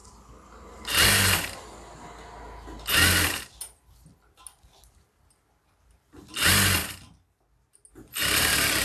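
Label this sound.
sewing machine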